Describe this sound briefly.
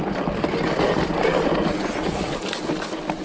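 Mountain bike rolling down a rough dirt singletrack.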